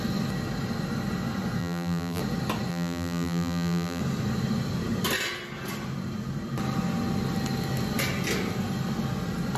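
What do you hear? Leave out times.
A commercial wok range's gas burner running loudly and steadily under a wok of stir-frying beef, with the food sizzling.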